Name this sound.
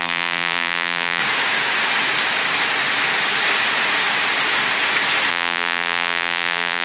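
rain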